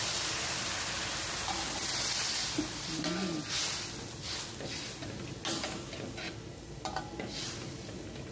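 Broth poured into a hot wok of frying shallots, garlic and chillies, hissing and sizzling, then a metal spatula scraping and clicking against the wok as the sauce is stirred, the sizzle dying down.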